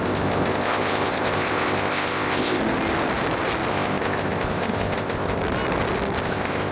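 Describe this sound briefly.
Strong wind buffeting the microphone, a steady rushing noise with faint low tones showing through now and then.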